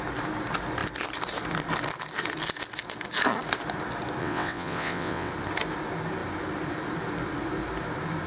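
Foil wrapper of a trading-card pack crinkling and tearing as it is opened and pulled off, loudest from about a half to three and a half seconds in. After it come a few light clicks as cards are handled.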